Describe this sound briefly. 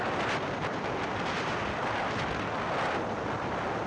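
Honda CB Hornet 160R's single-cylinder engine accelerating hard through the gears.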